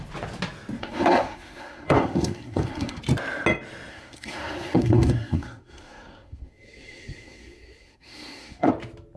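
Kitchenware clattering: a rapid run of sharp knocks and clinks of dishes, cups and utensils being handled at a counter, then a brief steady tone about seven seconds in and one loud knock near nine seconds.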